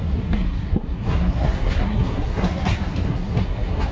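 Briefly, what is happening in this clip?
Electric suburban local train (EMU) pulling out of a station and running, heard from its open doorway: a steady low rumble with the wheels clacking over rail joints.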